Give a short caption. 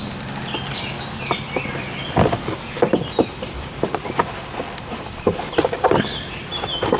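Plastic battery box cover being set over a car battery and pressed into place: scattered light plastic clicks and knocks.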